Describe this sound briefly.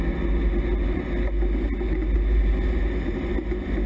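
IMCA Hobby Stock dirt-track race car's engine running hard while racing, heard loud and steady from inside the car.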